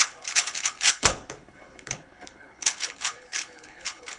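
Rapid plastic clicking of an Alpha 2 speedcube being turned, cut off a little over a second in by one heavy thump as the hands slap down on the Stackmat timer to stop the solve. More clicks of cube turns follow in the second half.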